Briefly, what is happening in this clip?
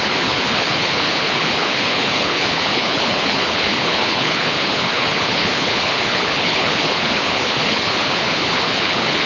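Water falling over a rain-swollen river cascade, a steady, unbroken rush.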